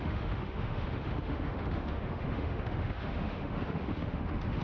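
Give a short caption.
Wind rushing steadily over a microphone held out of a moving passenger train's window, mixed with the train's running noise on the track.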